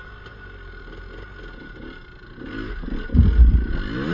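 ATV engine running at low revs, then growing louder. About three seconds in there is a loud low rumble, and the engine revs up with rising pitch.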